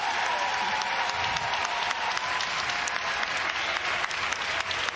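Audience applauding steadily, with single claps standing out of the wash of clapping.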